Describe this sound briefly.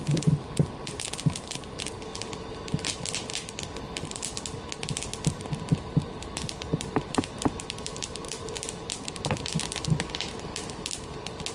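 Campfire of dry dead branches crackling, with frequent irregular sharp pops, a couple of them much louder.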